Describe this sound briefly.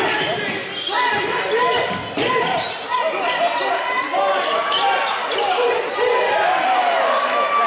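A basketball being dribbled and sneakers squeaking on a hardwood gym floor, with many short squeaks throughout and the echo of a large hall.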